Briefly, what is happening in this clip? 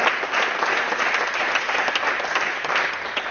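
Audience applauding.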